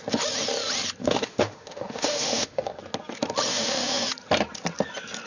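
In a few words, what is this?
cordless drill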